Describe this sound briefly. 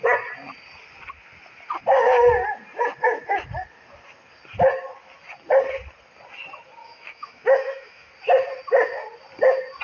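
An animal gives repeated short, barking calls, singly or in quick groups of two or three, over a steady high-pitched chorus of night insects or frogs.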